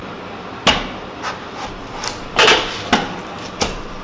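A few sharp knocks and clatters as a whole watermelon is handled and set down on a steel plate on a table.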